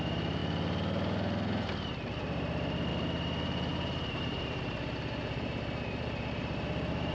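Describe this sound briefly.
Harley-Davidson Street Bob 114's Milwaukee-Eight 114 V-twin on stock exhaust pipes, running under way on the road.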